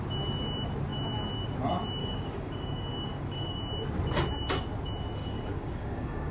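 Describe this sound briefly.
An Alexander Dennis Enviro500 Euro 5 double-decker bus heard from its lower deck, with the diesel engine pulling the bus up to speed.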